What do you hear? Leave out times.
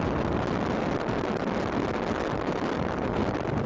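A moving vehicle's steady rush of road and engine noise, with wind blowing on the microphone.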